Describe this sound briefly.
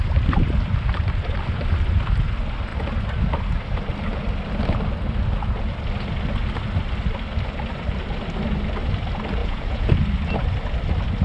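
Steady low rumble of wind and water around a small fishing boat moving at trolling speed on open water, with a few faint knocks and ticks.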